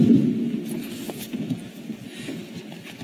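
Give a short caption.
Audience applauding in a standing ovation.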